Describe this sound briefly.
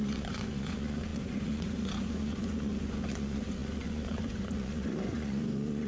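Can-Am Renegade 800 ATV's V-twin engine running under way, its pitch rising and falling as the throttle changes.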